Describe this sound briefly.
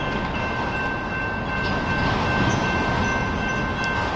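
Freight train of autorack cars rolling past: a steady rumble and rattle of the cars on the rails, with steady high ringing tones held over it.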